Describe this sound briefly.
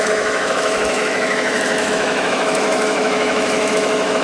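LGB G-scale F7 A model diesel locomotive running with a freight train: a steady whirring of its electric motor and gears mixed with the rolling of metal wheels on the track.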